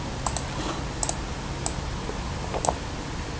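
A handful of faint computer mouse clicks, a couple of them in quick pairs, over quiet room tone.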